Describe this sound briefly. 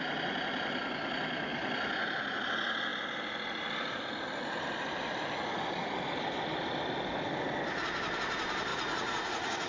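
Radio-controlled model fire trucks running with a steady diesel truck engine sound from their sound modules, over the busy background noise of a large hall.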